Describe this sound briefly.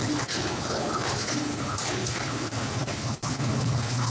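Cauliflower pakoda deep-frying in hot oil in a kadai, sizzling steadily. A wire-mesh skimmer repeatedly scrapes and taps against the pan as the fritters are stirred and lifted out.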